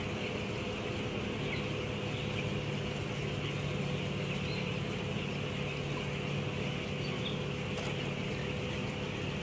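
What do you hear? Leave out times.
A large flock of broiler chicks peeping together in a dense, continuous chorus over the steady hum of poultry-house ventilation fans.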